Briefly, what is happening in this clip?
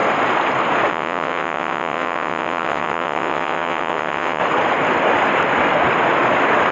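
A narrow mountain stream rushing steadily over rocks and small cascades.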